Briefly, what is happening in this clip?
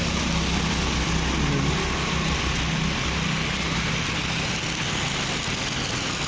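Steady hiss of rainfall, with the low, even hum of an idling engine underneath.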